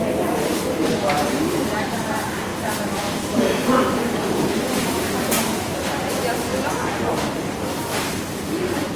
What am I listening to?
People are shopping in a supermarket. You hear plastic bags, the beeping of the cash register, people talking, someone is handling boxes.
Recorded in Köniz, Switzerland at a Migros.